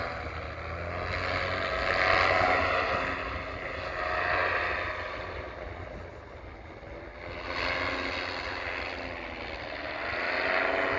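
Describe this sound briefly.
Paramotor engine and propeller running hard as the powered paraglider takes off and climbs, heard from the ground.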